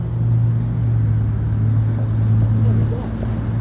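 Diesel locomotive engine running with a steady low drone.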